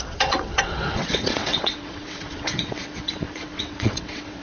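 Hand tools and a loosened bolt clinking against metal: a string of scattered sharp clicks and taps, with a faint steady hum coming in about a second in.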